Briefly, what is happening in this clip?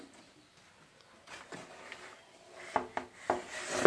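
Hands handling the plastic dash panel around a tractor's instrument cluster.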